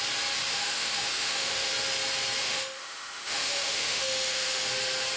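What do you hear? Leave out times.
Corded electric drill running with its bit boring into a glazed ceramic wall tile: a steady motor whine over the grinding of the bit, dipping slightly in pitch as it bites.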